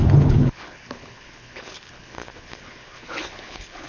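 Car engine and tyre rumble heard from inside the cabin while driving on an unpaved road, cutting off abruptly less than a second in. After that, a quiet room with a few faint knocks and clicks.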